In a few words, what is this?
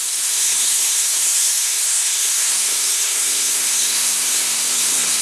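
compressed air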